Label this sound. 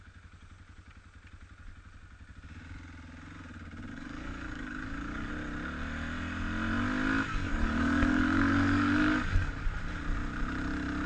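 dirt bike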